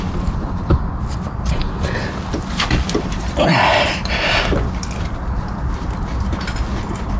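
Handling noises from a motorcycle rear wheel being manoeuvred by hand onto the shaft-drive cush drive: scattered light knocks and clicks, with one louder, longer noise about three and a half seconds in.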